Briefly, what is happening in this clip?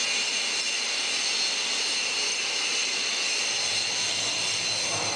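Cincinnati Gilbert Model J horizontal boring mill running under power: a steady mechanical whine made of several high tones.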